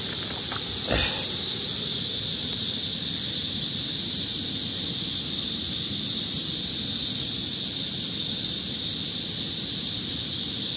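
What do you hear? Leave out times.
Outdoor riverbank ambience: a steady high-pitched hiss over a faint low rush, with a few sharp clicks.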